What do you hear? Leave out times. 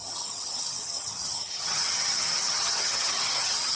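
Dominoes toppling in a chain reaction: a dense, continuous clatter of many small pieces falling.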